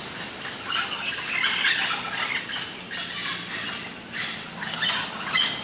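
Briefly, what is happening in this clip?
Scarlet macaws calling in repeated bursts of short calls.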